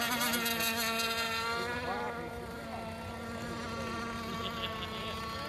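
Small two-stroke gas engines of 1/6-scale RC race boats running at speed, a steady buzzing whine that drops in level about one and a half seconds in.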